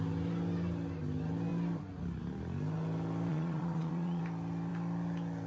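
Demolition derby car's engine revved hard and held at high revs, a steady high-pitched drone that dips briefly about one and a half seconds in and then climbs back.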